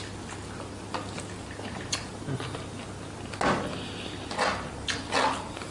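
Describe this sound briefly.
A man eating rice by hand: chewing and wet lip smacks in a scattered run of short clicks.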